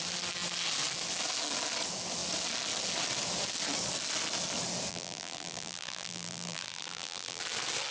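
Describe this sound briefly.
Battery-powered string trimmer cutting tall, thick grass: a steady electric motor hum under the crackling hiss of the spinning line chopping through stems. The loudness swells and eases as the line bites into the growth.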